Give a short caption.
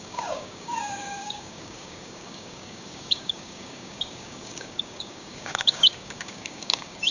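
A young chick peeping over and over in short, high chirps, with a few longer held peeps.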